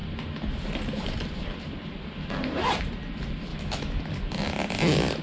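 Zipper of the DJI Mini 2 Fly More Combo shoulder bag being pulled open in two long rasping strokes, one about two and a half seconds in and a louder one near the end.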